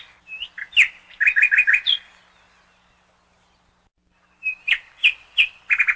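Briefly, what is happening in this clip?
Songbird chirping and trilling, laid over the pictures as a recording.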